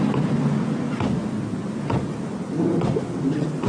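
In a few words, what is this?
knock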